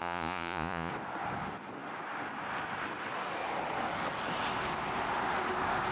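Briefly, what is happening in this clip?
Motorway traffic: a steady rush of lorry and car tyres and engines.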